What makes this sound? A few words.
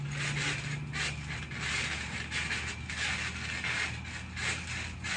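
trampoline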